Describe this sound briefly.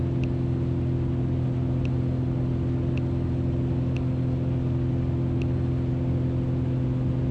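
Cessna 182 Skylane's piston engine and propeller running steadily at climb power, an even hum made of several unchanging tones.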